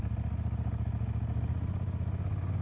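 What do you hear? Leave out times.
Duck boat's surface-drive mud motor running steadily under way.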